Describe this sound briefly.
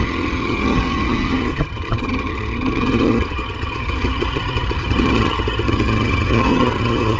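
KTM 300 XC-W TPI's single-cylinder two-stroke engine running under a rider.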